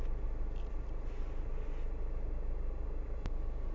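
Hyundai Grand i10's 1.2-litre petrol engine idling steadily, heard as a low even rumble from inside the cabin, with one faint click about three and a half seconds in.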